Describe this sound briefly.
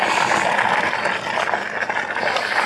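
E-bike rolling along a loose gravel trail: the tyres make a steady crunching hiss with small stone ticks, mixed with wind rushing over the microphone.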